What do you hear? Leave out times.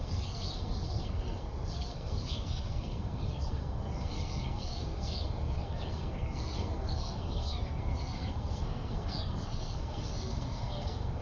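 Outdoor ambience of many short, high bird chirps over a steady low rumble.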